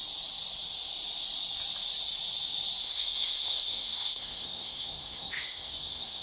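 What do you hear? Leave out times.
A dense, steady chorus of summer insects.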